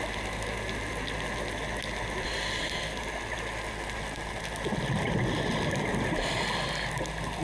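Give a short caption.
Scuba regulator breathing underwater.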